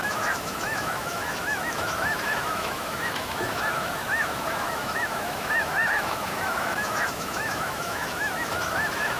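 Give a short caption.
A huge flock of snow geese calling in flight: a dense, continuous chorus of countless overlapping honks.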